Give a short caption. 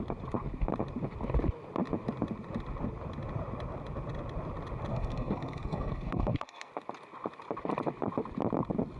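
Mountain bike rolling fast over a dirt trail, with a dense, irregular rattle and knocking from the bike over the bumps. Wind rumbles on the microphone, dropping away briefly a few times.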